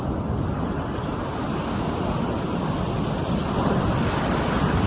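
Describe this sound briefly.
Ocean surf breaking on a sandy beach.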